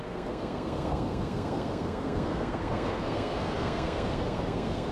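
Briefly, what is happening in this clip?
Surf washing onto a beach with wind buffeting the microphone.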